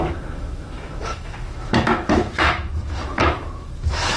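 Sled parts being handled and set down on a table saw top: an aluminum guide bar and panel knocking and clacking against the table and each other, about five short sharp knocks with light sliding between them.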